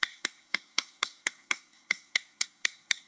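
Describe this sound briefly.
Lumps of charcoal being crushed.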